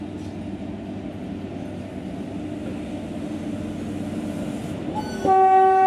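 An Indian Railways WAG-7 electric locomotive hauling a goods train rumbles past at speed. About five and a half seconds in, its horn starts: one steady, held blast that becomes the loudest sound.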